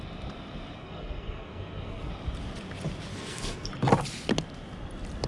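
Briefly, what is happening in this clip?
Steady low wind and water wash around a plastic fishing kayak.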